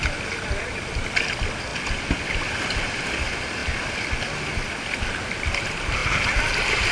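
Shallow sea water sloshing and splashing around rocks and wading legs, growing louder over the last few seconds. Low thumps on the microphone throughout, two heavier ones near the end being the loudest sounds.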